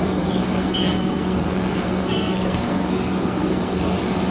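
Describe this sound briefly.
A steady low hum of room or shop noise.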